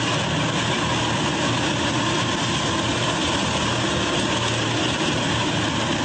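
A column of M48H Brave Tiger tanks driving past, their engines and tracks making a loud, steady rumbling.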